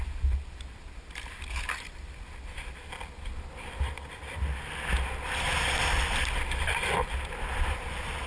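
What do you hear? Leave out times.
Telemark skis hissing through soft powder snow, the hiss swelling and fading, with wind rumbling on the camera microphone and a few sharp clicks.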